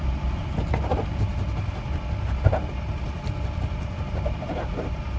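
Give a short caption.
Steady low hum with a few short, light knocks and taps scattered through it.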